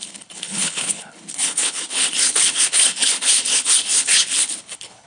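Quick back-and-forth rubbing strokes on the freshly sawn edge of a softwood board, about three to four a second, knocking the slivers off the cut; they stop about four and a half seconds in.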